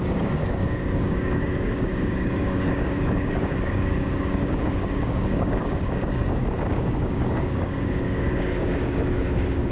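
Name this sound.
vehicle engine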